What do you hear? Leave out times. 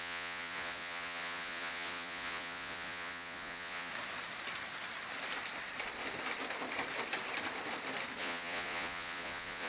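Steady rain falling on wet ground, leaves and puddles: a constant hiss with many close individual drops ticking through it.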